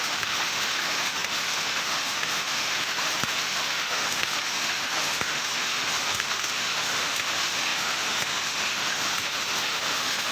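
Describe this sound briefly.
Power loom running at speed: a loud, steady, dense mechanical clatter with no break.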